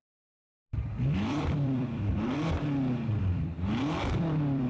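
Engine revved hard three times, each rev climbing quickly and falling back more slowly. It starts suddenly about a second in and is very loud.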